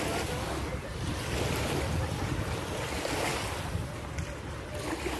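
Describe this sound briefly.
Small Adriatic waves washing onto a sandy beach, with wind buffeting the microphone.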